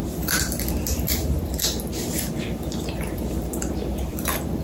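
Close-up chewing of crunchy air-fried pig's ear: a run of crisp crunches in the first two seconds, softer chewing, then another crunch near the end.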